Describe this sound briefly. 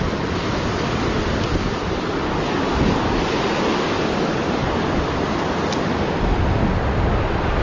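Mountain creek water rushing over rocks in a steady, loud rush.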